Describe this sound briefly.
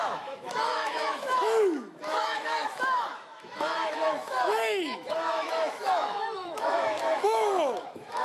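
A crowd of excited children shouting and cheering together in high voices, in waves with brief lulls.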